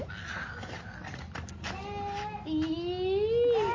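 A toddler's long, drawn-out vocal sound, starting about halfway through: held on one pitch, then sliding upward for about a second before it stops.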